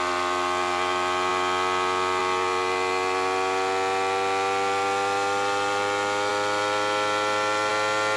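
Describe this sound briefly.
Kawasaki Ninja 250R's parallel-twin engine running hard at high revs under racing load.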